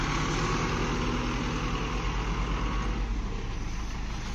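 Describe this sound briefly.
Diesel engine of a JCB backhoe loader running steadily at idle.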